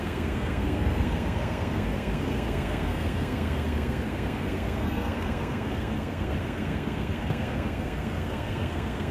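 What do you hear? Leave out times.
V3A-93 articulated electric tram running along street track, a steady rumble with road traffic.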